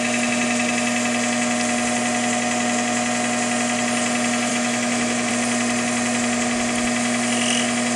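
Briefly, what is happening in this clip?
Metal lathe running with a steady motor and gear hum while its cutting tool turns a small metal collar.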